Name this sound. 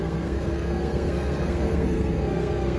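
ATV engine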